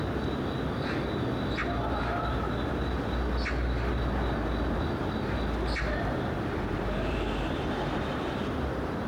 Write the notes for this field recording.
Bangbae 5th Deconstruction Zone, Cricket, 방배5주택재건축지역, 낮 귀뚜라미